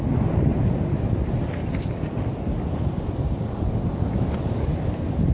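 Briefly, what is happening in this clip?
Wind buffeting the microphone: a loud, low rumble that swells and eases with the gusts. A few faint, brief high sounds come through now and then.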